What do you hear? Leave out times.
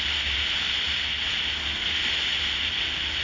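Rushing wind on the microphone of a Honda VTR1000 V-twin motorcycle cruising at steady road speed, with the bike's engine drone held steady beneath it.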